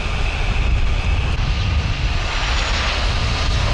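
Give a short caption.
Jet airliner engines.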